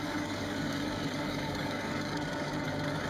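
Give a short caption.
Wood lathe running while a gouge cuts the spinning wood blank: a steady, unbroken sound of the tool shaving wood over the machine's hum.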